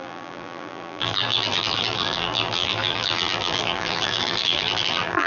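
Many small birds chirping busily in a tree, starting abruptly about a second in after a quiet stretch. A short, louder sound comes near the end.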